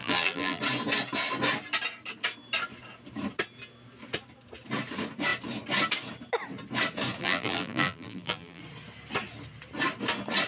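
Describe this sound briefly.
Hand digging in stony earth and rubble: a steel digging bar scraping and knocking against rocks and soil, a dense run of gritty scrapes and knocks. A faint steady low hum runs beneath for the first two-thirds.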